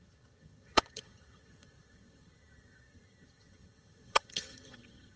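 A baseball smacking into a leather glove during a game of catch: two sharp pops about three and a half seconds apart, the second the louder.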